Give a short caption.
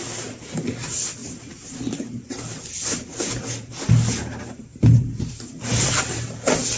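Cardboard packaging being opened and handled: a lid and insert sliding and scraping against each other and the foam tray.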